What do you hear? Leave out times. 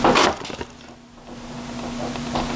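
Handling sounds of a power cord being plugged into a laptop's AC charger adapter.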